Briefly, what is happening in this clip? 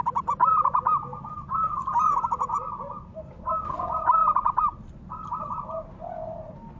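Zebra dove (perkutut) cooing.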